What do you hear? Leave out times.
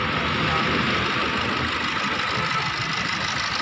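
Maruti Suzuki Ritz engine idling steadily during an engine carbon-cleaning treatment, with the cleaning machine's hose feeding its air intake. A steady high tone runs along with the engine.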